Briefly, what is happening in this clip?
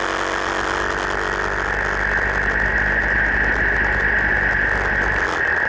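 Harley-Davidson V-twin engine running as the motorcycle is ridden, over a steady rush of wind noise on the camera microphone.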